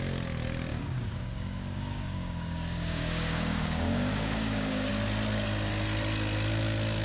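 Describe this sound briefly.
ATV engines revving as two quads pull through a deep mud hole one after the other. The engine note dips and fades as the first quad moves off.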